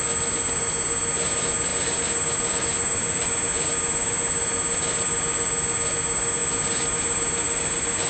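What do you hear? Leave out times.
Electric motor and propeller of a radio-controlled plane running steadily, heard from its onboard camera with air rushing past.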